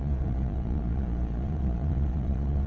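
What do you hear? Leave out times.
Steady low road and engine rumble heard inside a moving car's cabin.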